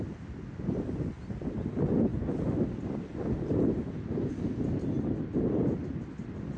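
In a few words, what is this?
wind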